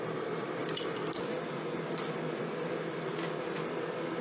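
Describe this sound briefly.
Hand-hammer blows on a red-hot steel knife blank lying on a chain-wrapped 132-pound Vevor anvil, drawing out the blade. The strikes come a few at a time early on.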